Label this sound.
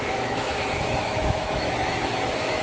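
vacuum cleaner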